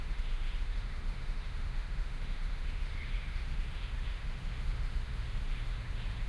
北投硫磺谷遊憩區, Taipei City - bird